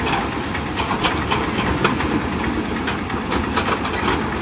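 Piaggio Ape goods autorickshaw's engine idling with a steady low, pulsing rumble. Scattered sharp clicks and knocks come from the metal tailgate of its cargo bed being handled.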